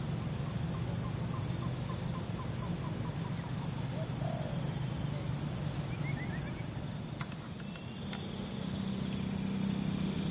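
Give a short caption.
Insects trilling continuously in a high, steady tone.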